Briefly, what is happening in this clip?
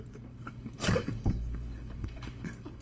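A man laughing almost silently.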